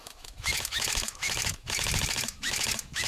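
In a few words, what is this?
airsoft gun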